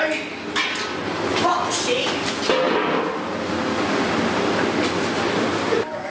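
Indistinct voices and movement, then a sharp click about three seconds in, followed by a loud, steady rushing hiss that cuts off abruptly.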